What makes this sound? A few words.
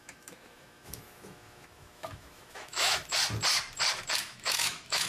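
impact driver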